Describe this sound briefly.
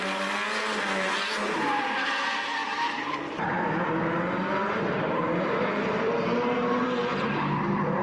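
Nissan S13 drift car drifting: its engine revs up and down in repeated sweeps while the rear tyres squeal and skid across the asphalt.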